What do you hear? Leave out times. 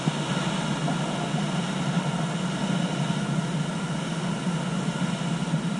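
Ocean surf breaking over a rocky shore.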